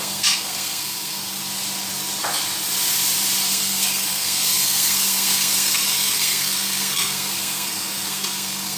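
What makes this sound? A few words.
cooking utensil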